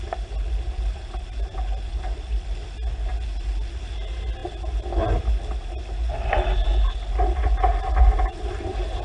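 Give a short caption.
Hurricane 5.9 Sport sailing catamaran under way: water rushing past the hulls, with a steady low wind rumble on the camera microphone.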